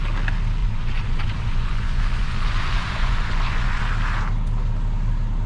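Concrete mixer truck's diesel engine running steadily with a low drone. A rushing hiss rises over it for a couple of seconds midway.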